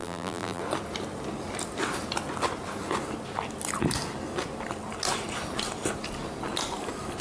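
People chewing and biting into Burger King Whopper burgers close to a clip-on microphone: moist chewing with irregular crunchy clicks. One louder thud about three and a half seconds in.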